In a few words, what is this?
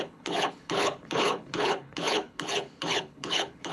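file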